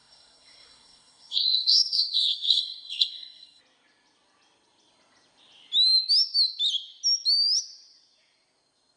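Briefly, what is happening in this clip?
Male oriental magpie-robin singing.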